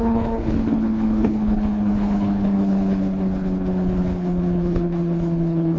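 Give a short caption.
Suzuki GSX-R1000's inline-four engine running under way at a steady throttle.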